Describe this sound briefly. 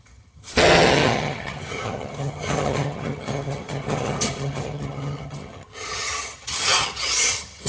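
Atlas stones being loaded onto steel platforms.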